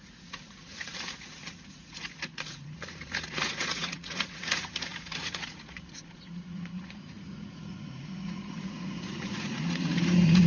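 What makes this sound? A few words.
vehicle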